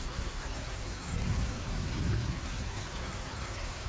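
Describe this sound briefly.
Heavy rain falling onto a broad water surface, a dense, even hiss of countless drops.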